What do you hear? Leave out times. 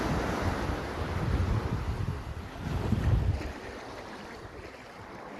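Small waves washing up the shallow sandy shore.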